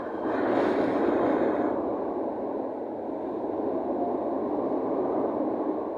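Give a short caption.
Wind rushing over a cruise ship's deck at sea and buffeting the phone microphone, swelling and easing in slow gusts.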